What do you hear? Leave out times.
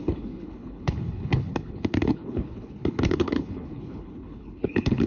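Aerial fireworks display.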